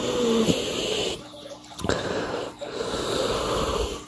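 A person breathing close to the microphone: two long, noisy breaths with a short pause between them.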